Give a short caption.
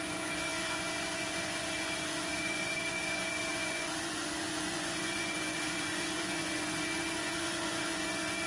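C.R. Onsrud 122C16C CNC router running: a steady whirring hiss under a low hum, with a high whine that drops out and comes back several times as the machine works.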